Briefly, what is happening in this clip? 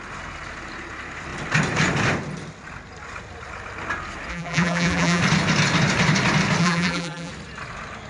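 Heavy dump truck's engine revving in surges as the truck churns forward through mud.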